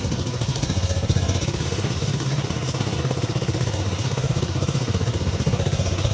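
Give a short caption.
Rebuilt Briggs and Stratton model 23A single-cylinder engine cold-starting with no choke hooked up.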